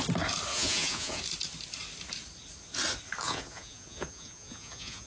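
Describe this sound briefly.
A domestic cat eating dry kibble from a wooden dish, with irregular small crunches as it chews.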